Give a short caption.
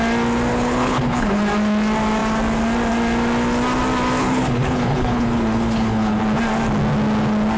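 Honda Civic Type R rally car's four-cylinder engine heard from inside the cabin, pulling hard at full throttle.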